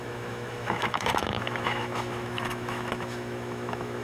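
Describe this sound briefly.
Steady low electrical hum of a quiet room.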